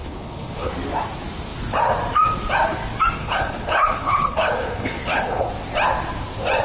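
A dog barking over and over, about two to three barks a second, sparse at first and coming faster and louder from about two seconds in.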